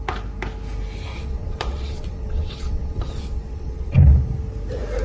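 Spoon and plastic mixing bowl being handled: a few light clicks, then a dull thump about four seconds in as a spoonful of mascarpone goes into the bowl.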